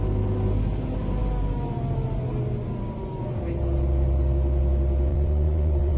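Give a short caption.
Bus engine and drivetrain running under way: a steady low rumble with a whine on top.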